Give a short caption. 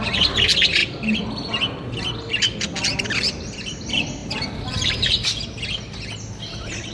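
A flock of caged budgerigars chattering without pause: dense chirps, squawks and warbles.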